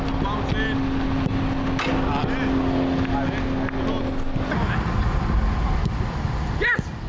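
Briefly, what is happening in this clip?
Football training on a grass pitch: players' scattered shouts and calls and the knock of the ball being kicked.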